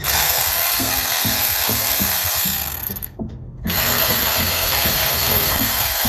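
Milwaukee 3/8-inch cordless ratchet running twice, about three seconds each with a short pause between, spinning out the two 12 mm brake caliper bolts.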